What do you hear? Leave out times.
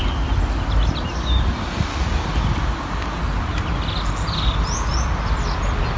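Wind buffeting a phone's microphone, a loud uneven rumble.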